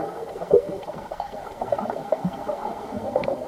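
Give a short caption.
Muffled underwater sound picked up by a camera held below the surface: water swirling and bubbles gurgling as a snorkeler swims, with a few scattered clicks.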